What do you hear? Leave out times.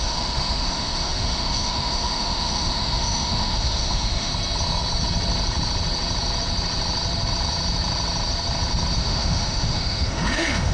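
Mini CNC laser engraver's small stepper motors driving the lead-screw axes: a steady high-pitched whine whose pitch shifts as the moves change.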